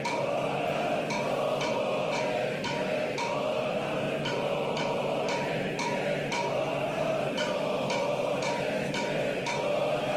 Tashiro, Aoi Ward, Shizuoka, Shizuoka Prefecture, Japan - Shinto chants from Temple
Chanting in a temple on Mt.Shichimenzen.
Shimoina District, Oshika, Okawara 県道253号線, 23 June